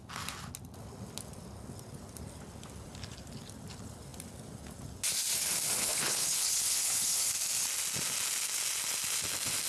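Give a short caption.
A knife slicing a tomato on a wooden cutting board, with a few light taps.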